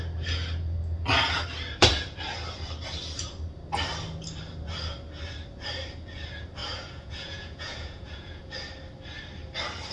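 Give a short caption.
A man breathing hard from exercise.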